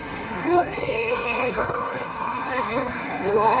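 An elderly woman singing unaccompanied in long held notes that slide up and down in pitch.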